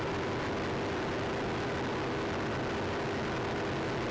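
Bass boat's outboard motor running steadily at speed, a constant hum under a loud rush of wind and water.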